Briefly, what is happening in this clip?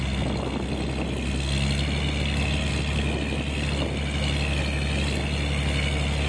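Passenger boat's engine running steadily at idle.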